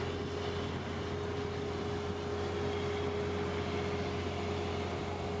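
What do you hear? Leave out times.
Tour boat's engine running steadily, a constant drone of unchanging pitch, heard from on board.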